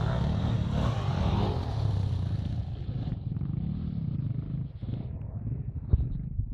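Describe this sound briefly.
Enduro motorcycle engines on a dirt trail.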